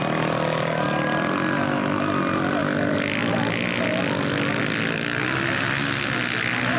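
Motocross dirt bike engine revving hard, its pitch rising and falling with the throttle.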